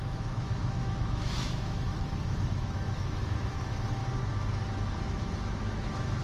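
Diesel locomotive engine running steadily, with a short hiss about one and a half seconds in.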